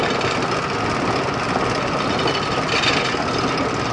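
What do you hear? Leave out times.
Steam-powered sawmill running steadily: the steam engine and belt-driven circular saw turn over with a constant mechanical din and a steady tone, with a few short knocks from the carriage and machinery.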